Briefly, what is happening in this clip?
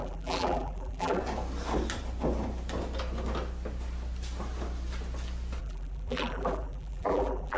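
Bar clamps being slid along their steel bars and tightened onto a laminated plywood ring: irregular metallic clacks, rattles and knocks in short clusters with pauses between them.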